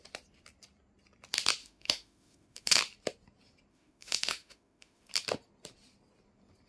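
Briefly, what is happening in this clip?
Paper packaging being opened by hand.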